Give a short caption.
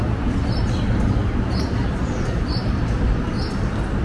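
Steady low rumble of outdoor city ambience.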